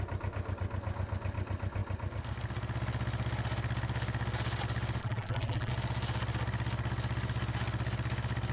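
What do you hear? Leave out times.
Dando Terrier drilling rig's engine running.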